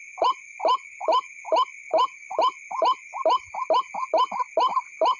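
White-breasted waterhen call: a short rising note repeated evenly, about two a second, the monotonous call used to lure waterhens for trapping. A steady high-pitched whine runs underneath.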